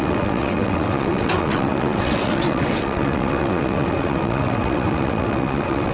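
Steady hiss and hum of room noise with a thin high whine, and a few sharp clicks about one and a half to two and a half seconds in.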